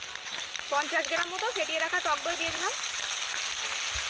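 Onion and spice masala sizzling steadily in hot oil in a kadai as curd is poured onto it. A voice is heard in the middle.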